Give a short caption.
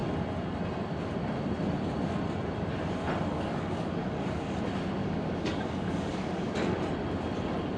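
Freight cars, mostly covered hoppers, rolling slowly through a rail yard: steady wheel-on-rail rumble with occasional clicks over rail joints.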